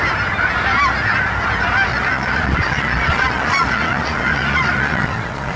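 A flock of geese honking, heard faintly as many overlapping calls that go on throughout.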